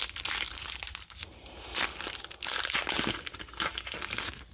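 Wrapper of a trading card pack crinkling as it is torn open and pulled off, with louder tearing about two seconds in and again around three seconds.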